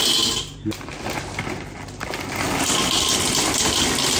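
Frozen blueberries pouring from a plastic zip-lock bag into a stainless steel mixing bowl: a dense rattle of small hard clicks that starts about three seconds in, after a short loud rustle at the start.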